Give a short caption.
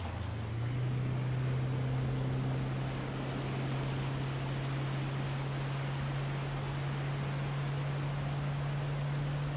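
A fishing boat's outboard motor running at speed with water rushing and splashing along the hull.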